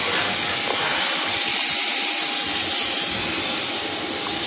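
Steady hiss of an oxyacetylene torch burning through a rosebud tip, holding an even level, with a faint knock or two from the blade and clamp over the quench tank.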